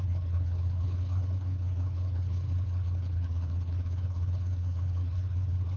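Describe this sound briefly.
Dirt-track stock car's engine heard from inside the cockpit, dropping from about 2,300 rpm to a steady near-idle around 1,300 rpm.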